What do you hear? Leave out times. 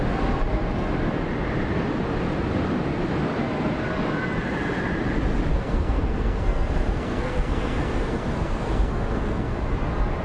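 Sotetsu electric commuter train running slowly on the curving approach tracks: a steady rumble of wheels on rail, with short faint wheel squeals now and then.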